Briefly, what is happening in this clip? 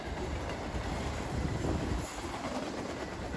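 A train's cars rolling past on the rails.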